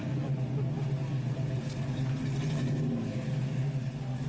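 1969 Chevrolet Camaro's V8 running at a low, steady idle-speed rumble as the car creeps forward at walking pace, its exhaust note loud and even.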